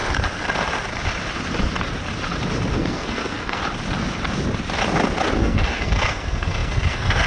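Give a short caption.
Skis scraping and skidding over packed snow at speed, with wind rushing over the microphone.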